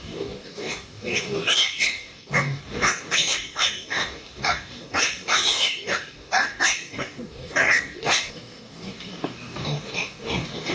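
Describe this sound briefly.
Piglet squealing in a run of loud, shrill shrieks while held upside down by a hind leg for an injection.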